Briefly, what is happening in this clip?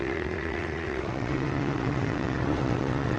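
Honda CG Fan 160's single-cylinder engine running through an open 'lata' can exhaust while riding. The note climbs slowly.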